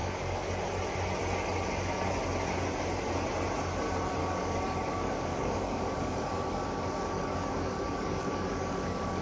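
Fiat 480 tractor's diesel engine running steadily while driving a wheat thresher: a continuous mechanical drone with a throbbing low hum and a thin steady whine from the machinery.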